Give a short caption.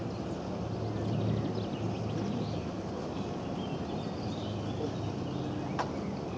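Mandarin duck drakes courting a female, giving many short high calls over a steady low rumble.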